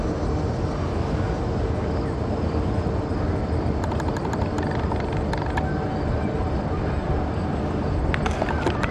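Steady outdoor background noise with scattered short, sharp clicks, more of them near the end.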